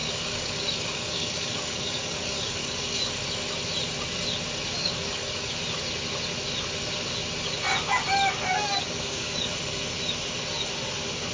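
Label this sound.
rooster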